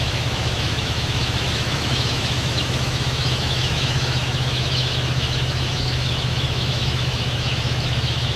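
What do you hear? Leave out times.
Many small songbirds chirping and chattering continuously in a tree.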